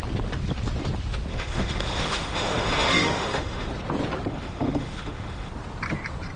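Wind buffeting the microphone and water rushing past a sailboat under way, as a steady low rumble. About halfway through comes a brief high squeal, and near the end a few sharp knocks.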